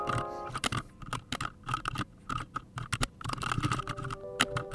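Computer keyboard typing: a quick, irregular run of key clicks.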